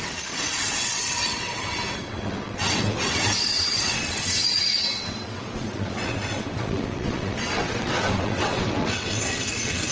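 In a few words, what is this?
freight train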